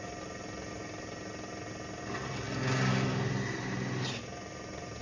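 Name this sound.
drill press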